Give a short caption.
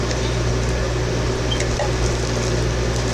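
A steady low hum of background machine noise.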